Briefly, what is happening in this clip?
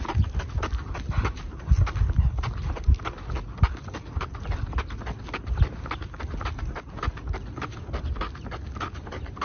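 Footsteps on asphalt: a Cavalier King Charles Spaniel in rubber booties walking on a leash, its feet making quick, light taps, along with the walker's steps. A low rumble sits under the taps.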